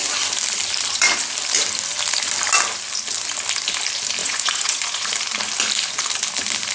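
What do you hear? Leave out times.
Potato pieces frying in hot oil in a wok, a steady sizzle as they brown.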